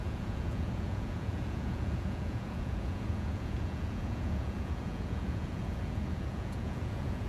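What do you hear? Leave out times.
Steady low rumble of flight-deck noise inside a Boeing 747-400 on final approach, from airflow and engines, with no distinct events.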